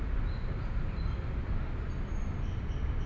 XinShou Park, Taipei City - Sitting in the park
Sitting in the park, Environmental sounds, Motorcycle sound, Traffic Sound, Binaural recordings, Zoom H4n+ Soundman OKM II
6 February, 18:13